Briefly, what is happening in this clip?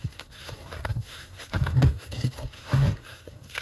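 Hands crushing and crumbling dried, pressed baking soda slabs: a continuous, irregular run of crisp crunches and crackles, with a few louder, deeper crunches late on.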